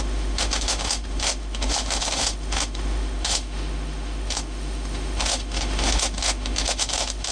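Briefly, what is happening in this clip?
MoYu Weilong 3x3 speed cube being turned fast during a timed solve: rapid runs of plastic clicking and clacking as the layers snap round, broken by short pauses.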